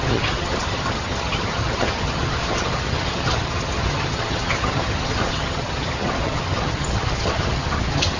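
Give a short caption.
Rain falling steadily, with sharp single drops striking now and then, and spells where it grows louder.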